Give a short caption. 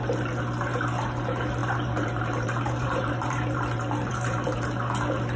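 Tabletop rock-tier water fountain: water steadily trickling and splashing down its tiers into the basin, over the low steady hum of its small electric pump.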